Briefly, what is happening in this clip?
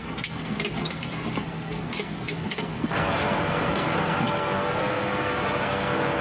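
Vehicle engines idling, with scattered clicks and scuffs over a low steady hum.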